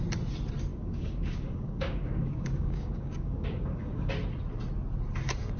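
Magic: The Gathering proxy cards being handled: cards slid out of a pile and swapped between the fingers, giving scattered light clicks and brushes over a steady low room rumble.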